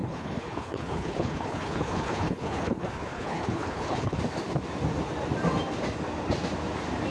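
An ICF Medha-rake electric multiple unit local train running along the track: a steady rumble with irregular clattering knocks from the wheels over the rails.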